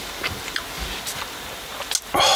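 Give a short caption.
A man sipping hot coffee from an insulated bottle: a few faint slurps and swallowing clicks.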